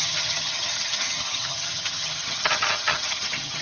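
Chunks of sponge luffa sizzling in a hot pan with oyster sauce, stirred with a wooden spatula. A few sharper scrapes and knocks of the spatula against the pan come in the last second or so as the pieces are tossed.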